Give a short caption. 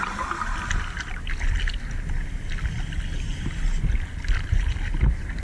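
Underwater gurgling and rushing of a scuba diver's exhaled bubbles during an ascent, with repeated surges as breaths are let out.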